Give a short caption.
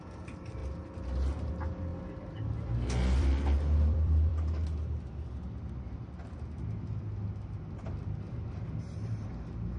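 Toei 7000-series tram heard from inside the car as it runs along the track, a steady low rumble of motor and wheels on rail.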